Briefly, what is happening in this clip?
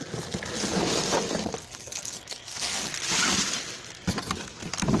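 Packing material crinkling and cardboard rustling and scraping as a wrapped item is pulled out of a shipping box, with irregular handling knocks.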